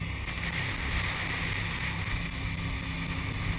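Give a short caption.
Jet boat running at speed over a shallow river: a steady engine drone under the rush of water and wind past the hull.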